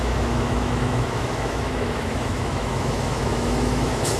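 Steady low rumble of a truck's engine and road noise heard inside the cab while creeping along in traffic, with a brief hiss about four seconds in.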